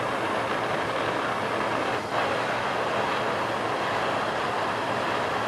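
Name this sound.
torch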